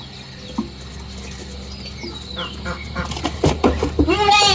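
A short farm-animal call with a wavering pitch near the end, after a few light knocks and rustles.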